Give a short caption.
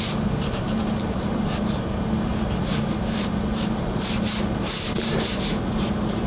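Pencil sketching on paper.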